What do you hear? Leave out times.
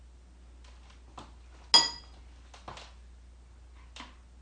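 Metal utensils clinking against ceramic plates and the stoneware crock of a slow cooker: scattered light knocks.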